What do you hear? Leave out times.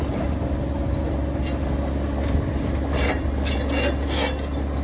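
Caterpillar D5 crawler dozer's diesel engine running steadily as the machine moves about on its steel tracks.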